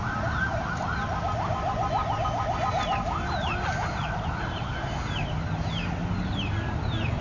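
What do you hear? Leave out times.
Chickens and other birds calling: many short falling chirps and quick repeated calls over a low outdoor rumble.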